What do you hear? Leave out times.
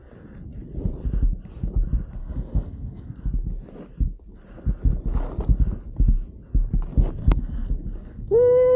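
Skis running through powder snow, with wind rumbling on the microphone and irregular thumps and scrapes.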